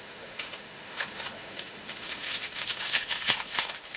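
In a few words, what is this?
card pack wrapper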